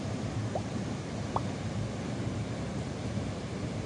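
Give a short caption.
Steady rush of small waterfalls pouring into a rocky pool.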